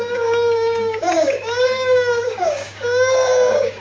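Baby fussing and crying with a pacifier in its mouth: a string of drawn-out, whiny cries, each about a second long with short breaks, some bending up and down in pitch.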